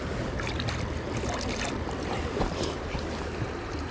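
Steady rush of river water flowing over rocks, with a low rumble of wind on the microphone.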